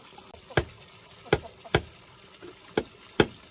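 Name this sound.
chopping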